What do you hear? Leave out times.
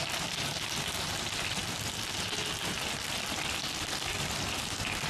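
Whole katla fish frying in oil and masala gravy in a wide pan, a steady sizzle dotted with fine crackles.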